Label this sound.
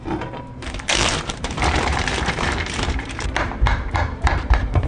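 stirring spoon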